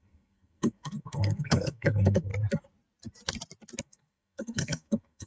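Typing on a computer keyboard: runs of quick keystroke clicks starting about half a second in, broken by short pauses.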